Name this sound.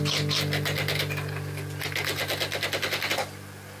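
file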